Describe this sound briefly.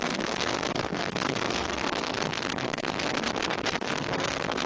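A Jeep CJ7 driving steadily on a paved road, heard as a continuous rush of wind over the microphone mounted outside the vehicle, mixed with tyre and road noise.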